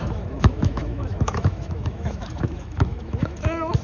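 A basketball being dribbled on an outdoor hard court, making sharp bounces at uneven intervals.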